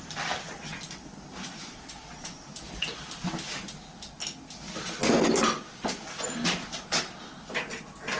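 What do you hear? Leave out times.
Hand tools knocking and clinking on the metal of a bicycle crank while it is unbolted.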